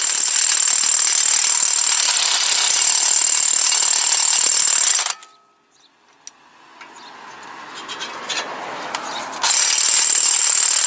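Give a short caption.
Cordless impact wrench hammering on a Honda Accord's 36 mm front axle nut: two long bursts.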